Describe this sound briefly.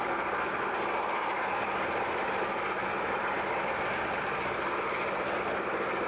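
A steady engine drone with a noisy hiss over it, unchanging in level throughout.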